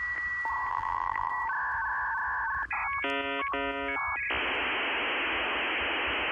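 Dial-up modem handshake: a steady high answer tone with a faint click about every half second, then warbling two-pitch tones, a run of buzzy beeps, and from about four and a half seconds in a steady loud hiss of data noise.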